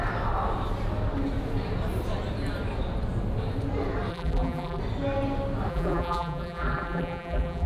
桃園火車站, Taoyuan City, Taiwan - in the station platform
in the station platform, Station information broadcast, The train passed
22 December 2017, ~15:00